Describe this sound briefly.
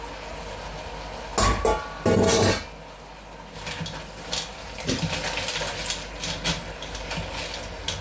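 A utensil stirring green-shell mussels in a metal cooking pot, the shells and utensil clinking and scraping against the pot.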